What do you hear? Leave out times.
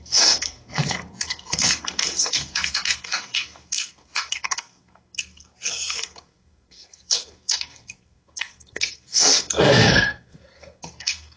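Close-up mukbang eating sounds: chewing chicken biryani and crisp raw lettuce, with many short wet mouth clicks and smacks.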